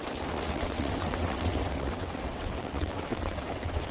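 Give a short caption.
Steady rain falling on stony, muddy ground.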